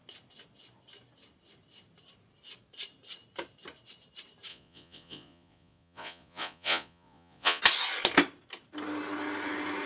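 Light scraping and ticking of a spoon and spatula working flour in a stainless steel stand-mixer bowl, then several sharp clacks as the mixer head comes down onto the bowl. About nine seconds in, the stand mixer's motor starts and runs steadily with a low hum.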